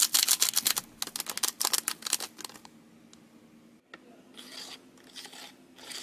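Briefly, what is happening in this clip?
A plastic candy-powder sachet crinkling in the fingers.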